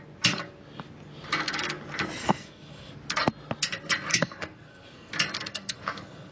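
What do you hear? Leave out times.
Ratchet wrench with an 18 mm socket tightening steel mounting bolts: irregular metallic clicks and clinks, some in quick clusters, as the ratchet is swung and the socket knocks on the bolt heads.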